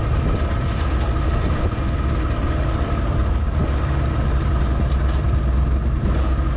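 Small boat's 40 hp outboard motor running steadily under way, a constant drone with a steady high whine over it.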